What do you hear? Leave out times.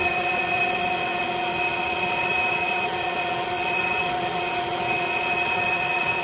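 Bee vacuum motor running steadily with a constant whine.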